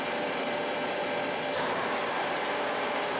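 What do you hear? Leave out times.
Webster Bennett vertical turret lathe running under power: a steady mechanical whir with a constant hum tone, shifting slightly in tone a few times.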